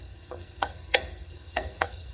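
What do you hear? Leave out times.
Butter, garlic and lemon slices sizzling in a stainless steel sauté pan as a wooden spoon stirs them.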